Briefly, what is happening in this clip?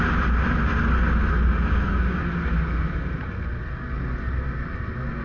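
Snowmobile engine running on the move.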